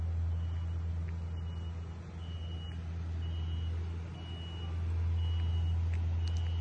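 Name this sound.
reversing alarm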